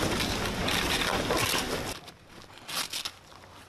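Crinkling and rustling of medical packaging and gear being handled, with a few sharp crackles. It drops suddenly to a faint rustle about two seconds in.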